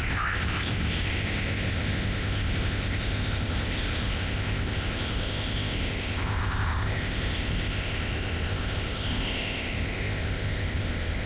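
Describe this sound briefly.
Many Harley-Davidson police motorcycles riding slowly past in a long column, their V-twin engines running together in a steady low rumble.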